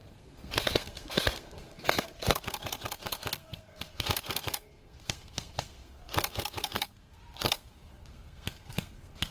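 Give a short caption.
Airsoft rifles firing: several short bursts of rapid shots.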